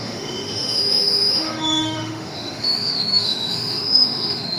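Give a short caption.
Old KRL commuter electric train passing close by, its steel wheels squealing in high, wavering tones over a steady rumble.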